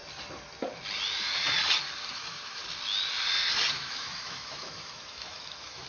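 Handheld electric drill boring into an aluminium ladder rail in two runs of about a second each, its motor whine rising and falling with each run. A few sharp knocks come before the first run.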